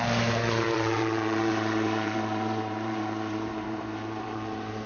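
Propeller engine of an ultralight aircraft at takeoff power as it passes low and climbs away. The pitch drops as it goes by, and the sound fades steadily over the last couple of seconds.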